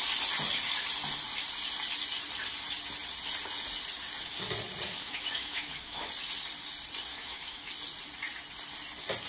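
Chicken tenders frying in hot oil in a cast-iron skillet: a steady sizzling hiss, with a few light clicks of metal tongs against the pan as pieces are lifted out.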